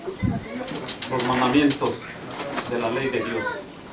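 A man's voice speaking in short phrases with pauses, quieter than the speech around it.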